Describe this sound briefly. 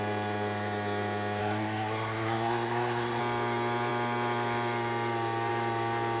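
Peugeot Jet Force 50cc two-stroke scooter engine with a tuned Laser exhaust pulling away from a standstill.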